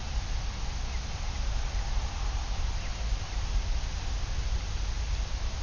00:00 Berlin, Buch, Mittelbruch / Torfstich 1
Deutschland